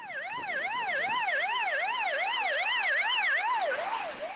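Emergency vehicle siren in a fast rising-and-falling yelp, about three sweeps a second. It is loud, then drops slightly in pitch and fades near the end as the vehicle passes.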